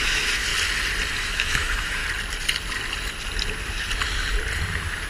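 River water rushing through a rapid, a steady hiss of whitewater heard from a kayak at water level, with a few faint splashes.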